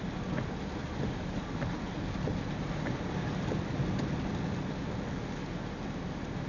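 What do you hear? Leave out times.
Rain pattering on a car's windshield and roof, heard from inside the cabin, with many sharp taps of single drops. Under it runs a low steady rumble from the car driving through the flooded road.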